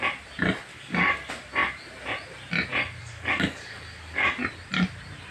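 Gilts (young female pigs) grunting: a steady run of short grunts, about two a second.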